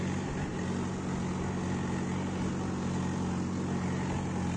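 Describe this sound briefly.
Farm tractor's diesel engine running steadily under load, heard from the driver's seat, while it pulls a tine cultivator through hard, dry soil.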